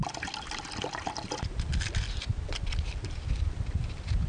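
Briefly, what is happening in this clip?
Water dripping and trickling off a freshly caught bass as it is held and unhooked by hand.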